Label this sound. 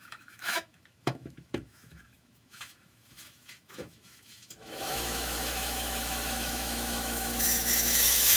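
power sander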